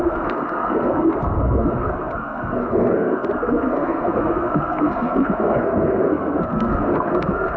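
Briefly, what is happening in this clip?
Water heard underwater through a waterproof compact camera's built-in microphone: a continuous muffled rushing and gurgling that swells unevenly, with faint scattered ticks throughout.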